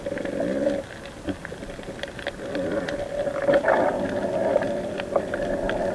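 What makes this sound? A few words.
underwater noise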